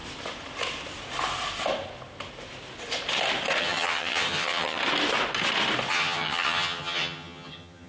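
A rolled parchment letter being handled and opened, with a crackling rustle of stiff paper. A few light clicks come first, the rustling is busiest in the middle, and it dies away near the end.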